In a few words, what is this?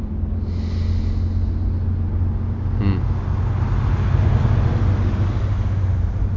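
car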